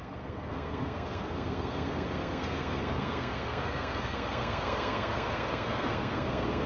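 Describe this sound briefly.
Farm tractor engines running hard under load as they pull loaded trailers through deep mud.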